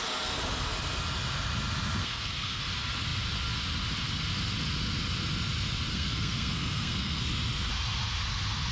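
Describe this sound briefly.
Scattered knocks and clicks of handling.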